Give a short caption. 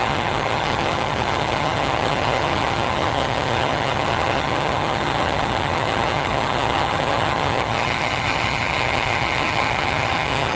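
JR West KiHa 47 diesel railcar standing with its engines idling.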